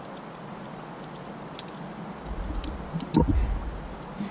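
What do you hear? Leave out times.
Hands working parts onto the top of a Holley electric fuel pump's motor housing: scattered small metallic clicks and rubbing.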